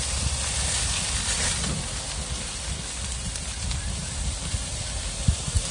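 Pork spider steaks sizzling directly over charcoal on a grill grate, a steady hiss of fat and juices hitting the coals, with two short knocks near the end.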